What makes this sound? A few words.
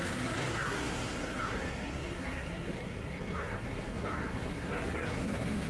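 traffic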